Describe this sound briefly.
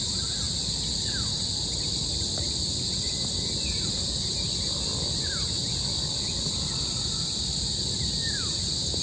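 Steady, unbroken high chorus of insects.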